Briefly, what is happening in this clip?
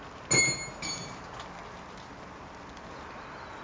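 Squirrel gnawing kernels off a cob of white corn, faint scattered clicks of chewing over a steady low hiss.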